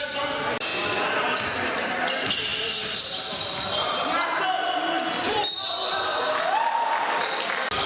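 Basketball being bounced on a hardwood gym floor during play, with game noise echoing in the gymnasium.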